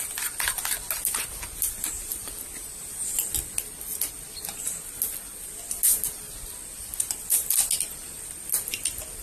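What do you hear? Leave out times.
Metal spoon stirring thick strained yogurt in a ceramic bowl, with irregular clinks and taps of the spoon against the bowl.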